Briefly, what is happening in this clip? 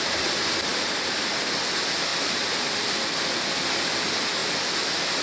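Sand washing plant running: a steady rush of water and sand slurry pouring through the washing and dewatering equipment.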